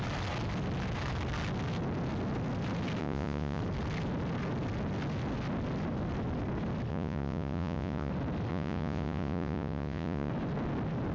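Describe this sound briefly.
Steady wind noise on the microphone over the rumble of a passing freight train of empty coal hoppers.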